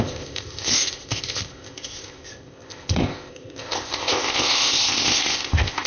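A shipping box being unpacked by hand: a few scrapes and knocks as its styrofoam liner is opened, then a longer stretch of crinkling and rustling of packing material from about three and a half seconds in.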